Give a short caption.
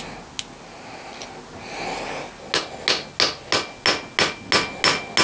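Hammer blows driving a glued wedge into the eye of a hatchet head on its haft.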